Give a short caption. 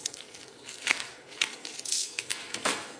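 Plastic bubble wrap being handled and pulled open around a cardboard box: continuous crinkling with many irregular sharp clicks and crackles.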